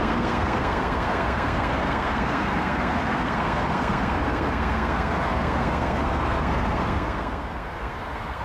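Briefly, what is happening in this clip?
Freight train wagons rolling past on the rails, a steady rumble.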